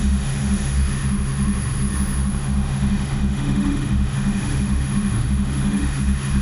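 Electrical apparatus humming: a steady low drone with a thin high whine above it, pulsing slightly.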